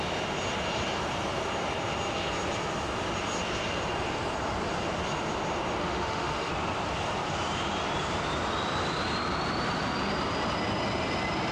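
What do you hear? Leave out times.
Jet airliner engines running loud and steady.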